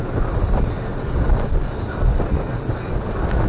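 Small fishing boat running at speed: a loud, uneven rumble of wind buffeting the microphone over the noise of the engine and the hull through the water.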